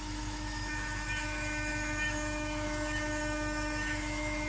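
CNC router spindle running with a steady whine as an end mill cuts into a 20 mm aluminum plate. Higher tones join in about a second in.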